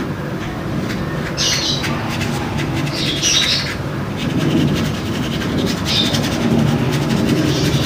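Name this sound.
bird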